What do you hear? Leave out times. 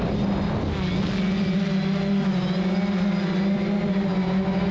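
Quadcopter drone's propellers giving a steady, loud, even-pitched hum.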